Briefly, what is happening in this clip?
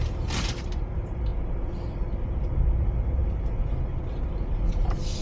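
Car running and moving, heard from inside the cabin.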